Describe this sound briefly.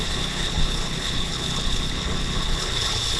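The engine of a two-wheel-drive off-road motorcycle running steadily, with a steady high whine over it.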